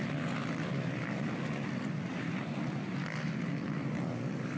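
The engines of a pack of motocross bikes running together as the riders climb a sand hill: a steady, overlapping engine noise with no single bike standing out.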